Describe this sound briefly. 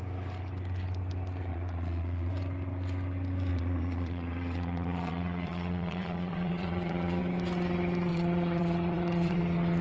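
Airplane passing overhead.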